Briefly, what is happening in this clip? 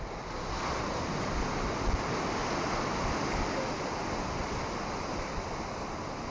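Sea surf on a beach as a steady, loud rush, mixed with wind buffeting the microphone.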